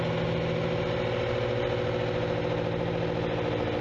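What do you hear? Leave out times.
Detroit Diesel V12 in the Randall Delta Force 750 'Earthquake' four-wheel-drive tractor idling steadily.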